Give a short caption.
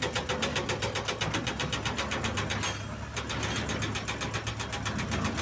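Heavy diesel earthmoving machines running steadily.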